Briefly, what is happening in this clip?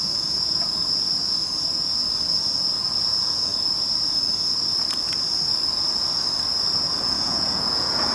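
Night insects, crickets, trilling in a steady unbroken high drone.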